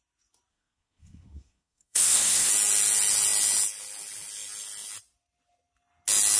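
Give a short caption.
Tattoo machine buzzing in five separate runs.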